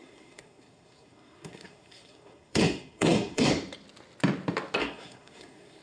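Three sharp hammer blows on a steel bearing driver, followed by a few lighter knocks. The blows are driving a roller bearing down into a Ford power steering gearbox's input-shaft valve housing, to sit below the snap ring.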